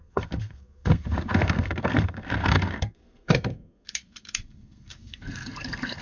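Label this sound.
camping stove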